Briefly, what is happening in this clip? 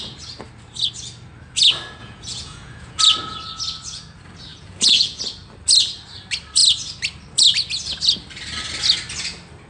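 Well-grown house sparrow nestlings, a day from fledging, chirping from the nest.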